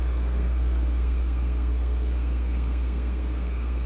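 Room tone: a steady low hum under a faint even hiss, with no distinct sound.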